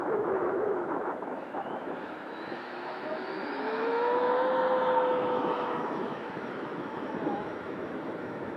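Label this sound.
RC jet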